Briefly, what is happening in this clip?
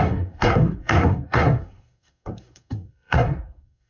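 Wooden boards knocked and set into place with a few sharp thunks.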